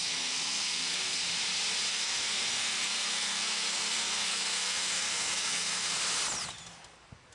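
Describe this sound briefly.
Multi-engine modified pulling tractor running flat out under load during a pull.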